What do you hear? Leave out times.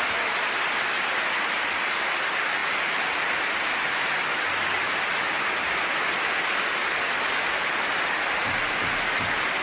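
A steady, even hiss that does not change in level and has no tune or voice in it.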